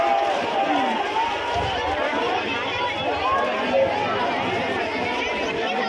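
A large crowd of many voices talking and calling out over one another, steady throughout.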